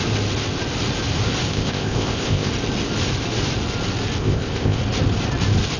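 Heavy rain falling steadily, a dense, even hiss with a low steady rumble underneath.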